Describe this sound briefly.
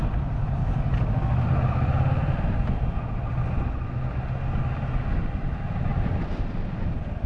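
Kawasaki Versys 650 parallel-twin engine running steadily as the motorcycle rides along a street at low speed, with constant wind and road noise on the camera's microphone.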